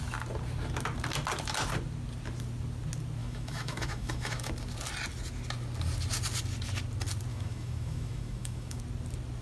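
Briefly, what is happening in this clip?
Paper rustling and crinkling as the collaged pages of a sketchbook are handled and turned, in three short bursts.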